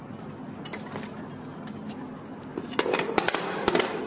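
Small hard plastic toy ball clicking and rattling as it rolls and is batted about on a tile floor: a few clicks about a second in, then a quick burst of clattering for about a second and a half near the end.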